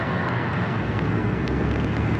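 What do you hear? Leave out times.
Cars driving through floodwater on a road, their tyres splashing and hissing through the standing water. Later, muddy storm runoff rushes and churns steadily over rocks and down a channel.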